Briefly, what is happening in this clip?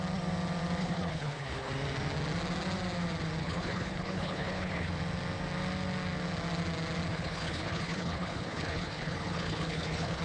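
Drone motors and propellers humming steadily, heard from on board.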